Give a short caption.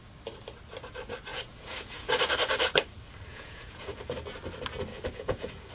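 A tool scraping across a painted canvas.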